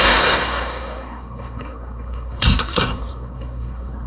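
Electric hand mixer running in a pot of cooked chicken breast, shredding it, then fading out over about a second and a half as it is switched off. About two and a half seconds later there are two sharp knocks a third of a second apart.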